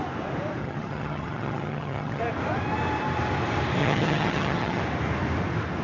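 Busy roller coaster area: many voices over a steady rumble that swells about halfway through, with one long held cry rising into it.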